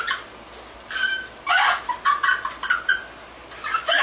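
A woman's high-pitched squealing laughter in short bursts: two longer squeals about a second in, then a quick run of giggles, a few a second.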